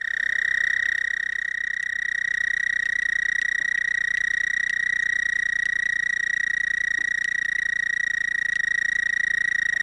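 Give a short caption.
American toad (Bufo americanus) giving its mating call: two long, steady, high-pitched trills.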